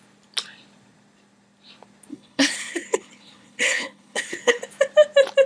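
A toddler's voice: a breathy shout about two and a half seconds in and another a second later, then a fast run of short, evenly spaced 'wa-wa' syllables at one steady pitch, about four or five a second, made by patting a hand against his mouth while voicing.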